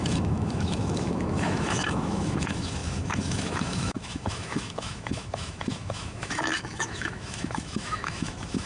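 Hand auger bit being twisted into a dry log, its cutter shaving out wood: a steady grinding scrape at first, then from about halfway a run of sharp, irregular crunching clicks as the wood fibres give way.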